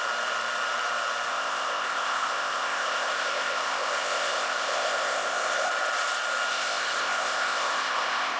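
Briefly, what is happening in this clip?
The electric motor and main rotor (2.65 m across) of a large scale-model Hughes 500 helicopter spooling up on the ground.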